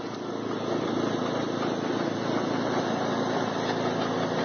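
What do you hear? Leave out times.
Vintage Jaeger concrete mixer running steadily, its engine driving the turning mixing drum.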